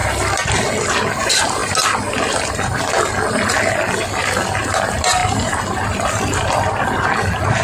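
A metal ladle stirring thick green curry in a metal pot: a steady bubbling, wet sound of the curry cooking on high heat, broken by several sharp clinks of the ladle against the pot.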